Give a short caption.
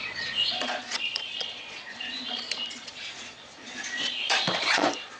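Small clicks and handling noises of brass spade terminals being pushed into a plastic alternator connector housing.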